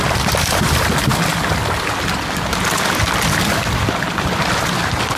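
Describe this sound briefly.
Small waves lapping and splashing against the side of a boat, over steady wind noise, with scattered faint ticks and clicks.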